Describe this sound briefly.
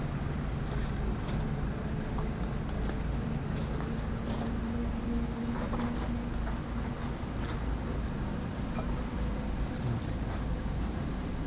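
Honda Africa Twin motorcycle on the road: steady engine and wind rumble with traffic noise.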